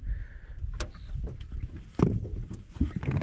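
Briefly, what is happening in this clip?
Knocks and bumps on an aluminium boat hull as people move about and handle gear, over a steady low rumble.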